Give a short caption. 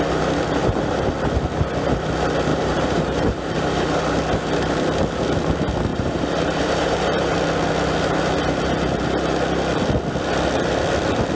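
Motorcycle engine running steadily while being ridden, with irregular knocks and rattles throughout.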